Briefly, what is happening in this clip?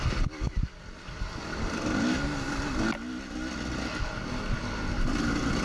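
Motocross bike engine heard from on board, revving hard and easing off again and again, its pitch climbing and falling, with several sudden short drops where the throttle is shut.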